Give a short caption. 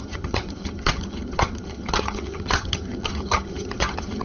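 A tarot deck being shuffled by hand close to a microphone: an irregular run of card-stock snaps and flicks, with a faint steady hum underneath.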